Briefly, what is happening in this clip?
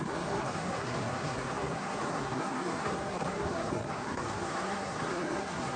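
Engine of a wooden long-tail boat running steadily while under way, with a constant rush of wind and water over the hull.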